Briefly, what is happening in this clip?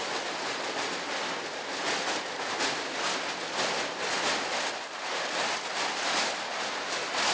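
Aluminium drink cans on a full-body can costume clattering and rattling together as the wearer moves, a dense crackle of many small metal knocks.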